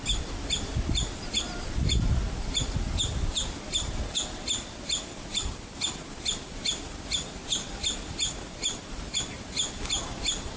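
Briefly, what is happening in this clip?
Squirrel's alarm call.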